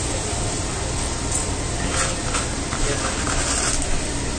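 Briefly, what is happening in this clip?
Dried rosemary being scooped and sprinkled into a glass jar, with faint scattered crackles and light taps of the dry herbs and the jar being handled, over a steady low hum.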